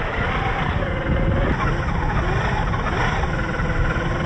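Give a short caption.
Whine of 1/10-scale RC crawler trucks' 540-size electric motors and gearboxes as the trucks grind through thick mud, the pitch wavering up and down with the throttle, over a low rumble.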